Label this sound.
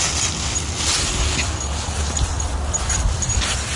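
plastic bag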